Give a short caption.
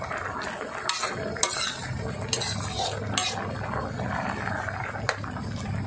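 A metal ladle stirs thick green curry bubbling in a metal wok on high heat, with scraping and sharp clinks against the wok eight or so times. The curry is kept moving so it does not scorch at the wok's edge while the eggplants cook.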